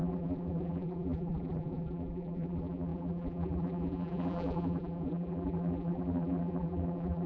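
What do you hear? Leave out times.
Steady road noise inside a moving minivan.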